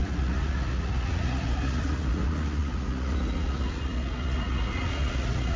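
Street traffic: a steady low rumble of vehicle engines running close by.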